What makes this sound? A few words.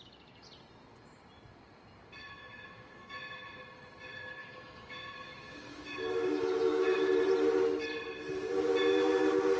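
steam whistle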